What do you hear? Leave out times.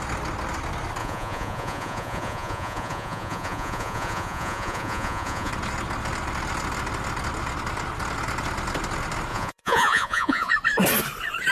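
A motor grader's diesel engine runs steadily at idle.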